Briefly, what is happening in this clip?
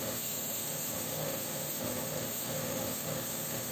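Engine-driven Shark air compressor running steadily.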